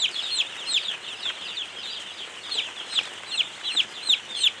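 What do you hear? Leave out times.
A brooder full of young chicks peeping without pause: a dense chorus of short, high cheeps, each sliding downward in pitch.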